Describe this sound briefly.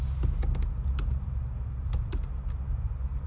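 Typing on a computer keyboard.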